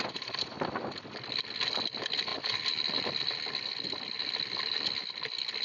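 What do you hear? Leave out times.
Mountain bike riding a dirt trail: the tyres rumble over dirt and rocks, and the bike gives off frequent rattles and knocks.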